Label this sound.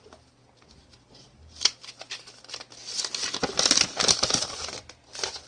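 paper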